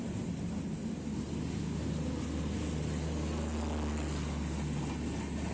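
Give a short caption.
Rajdhani Express train running at speed: a loud, steady rush and rumble of wheels on rail and air.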